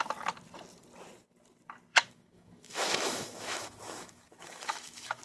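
Handling noise from a die-cast toy pickup truck and the phone being moved about on carpet: scattered small clicks and rubbing. There is one sharp click about two seconds in and a longer scraping rustle about a second later.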